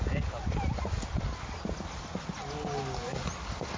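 A pony's hooves cantering on a sand arena: a run of dull thuds, about two a second. Faint voices in the background.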